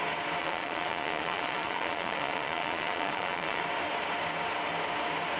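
Colchester Mascot lathe running fast with its feed gearbox driving both the feed shaft and the leadscrew: a steady gear hum with a beat, the sign that the gearbox is working fine.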